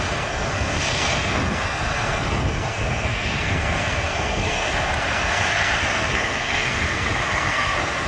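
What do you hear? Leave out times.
Jet airliner's turbofan engines running at idle after pushback, before taxiing.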